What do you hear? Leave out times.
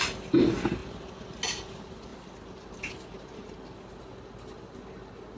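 Plates and utensils clinking and clattering during a meal.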